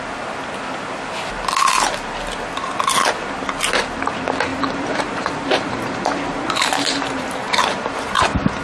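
Crisp sweet potato pieces with a hardened sugar coating (goguma ppaseu) being bitten and chewed. A loud crunching bite comes about one and a half seconds in, followed by a string of sharp crunches that stop shortly before the end.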